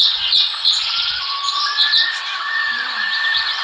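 Recorded birdsong, a dense chatter of chirps with clear whistled notes, played by the Animal 4D+ augmented-reality app as the sound for its kangaroo.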